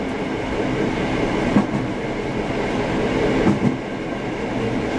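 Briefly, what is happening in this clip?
Diesel railcar running along the line, heard from inside the cab with its windows open.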